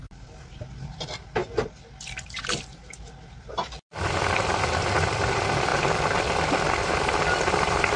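Wet squelching and scattered small clicks of a hand mixing small fish with spice paste in a metal bowl. After a short break about three and a half seconds in, a pot of fish curry boils hard on the stove with a steady, louder bubbling that cuts off suddenly near the end.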